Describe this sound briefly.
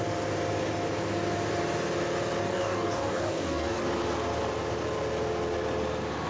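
Heavy diesel road-paving machinery running steadily: an asphalt roller and an asphalt paver at work.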